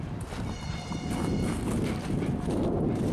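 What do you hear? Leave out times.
Diesel locomotive of Czech class 464.2 "Rosnička" pulling away under load with a passenger train.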